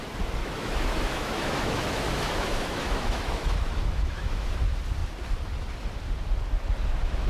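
Strong wind buffeting the microphone over the rush of waves and water around a sailboat at sea; the wash swells up about one and a half to three and a half seconds in.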